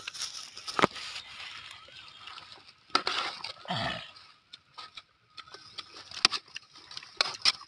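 A perforated metal ladle clinking and scraping against a steel serving pot as tempered raw mango slices are served, with several sharp clinks scattered a second or more apart.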